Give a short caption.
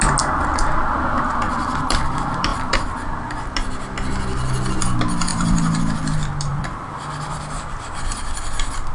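Pen stylus scratching across the surface of a Wacom Intuos graphics tablet in long painting strokes.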